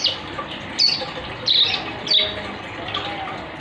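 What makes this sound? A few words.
prinia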